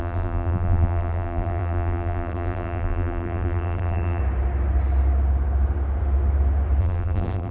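A steady low rumble with a droning hum that fades out about halfway through, and faint high bird chirps over it.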